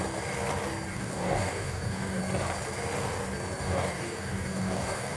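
Hand-held immersion blender running steadily, its motor humming as the blade purées cooked raspberries in a steel pot.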